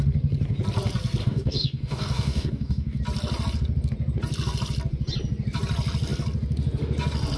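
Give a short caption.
Goat being hand-milked into a stainless steel pot.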